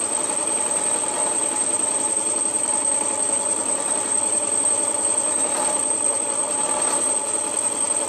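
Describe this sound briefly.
Milling machine running with an involute gear cutter taking a half-depth cut across a gear blank, a steady motor whine under the cutting noise.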